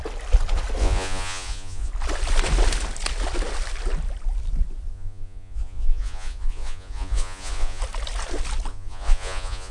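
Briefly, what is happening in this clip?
A hooked bass thrashing at the surface beside a kayak: two long bouts of splashing water.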